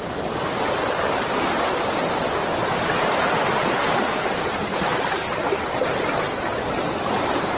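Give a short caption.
Ocean surf breaking and washing up a sandy beach: a steady rushing hiss that swells and ebbs with each wave.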